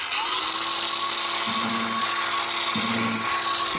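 DeWalt cordless angle grinder spinning up with a rising whine, then running steadily while it grinds the edge of a hydrofoil tail wing to taper it; the load comes on twice, briefly, as the disc bites. Near the end the grinder starts to spin down.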